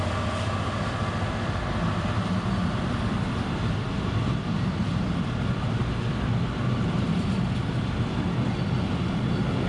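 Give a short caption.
A Virgin express train passes at speed.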